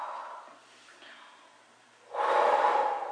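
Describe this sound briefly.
A woman taking two deep, calming "woosah" breaths.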